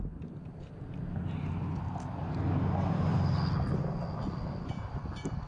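A vehicle passing on the bridge: a low rumble that builds, peaks about three and a half seconds in and fades away, with a few small knocks from the camera being handled.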